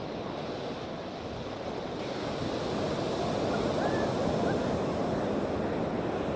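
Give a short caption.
Sea surf breaking on a sandy beach.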